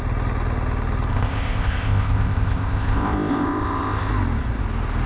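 BMW R1200GS flat-twin motorcycle engine running at low road speed, its pitch rising, holding and easing back about two and a half seconds in as the throttle is opened and closed.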